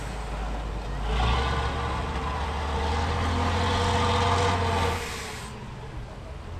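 8x8 trial truck's turbo-diesel engine working hard under load as the truck climbs out of a mud pit up a steep bank. It gets louder about a second in, holds steady, then eases off a little after five seconds.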